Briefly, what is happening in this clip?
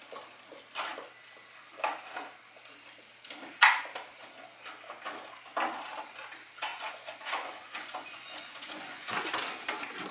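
A dog eating raw food out of a stainless steel bowl on a metal stand: irregular clinks and taps of the bowl as it chews and licks, with a few sharper knocks along the way.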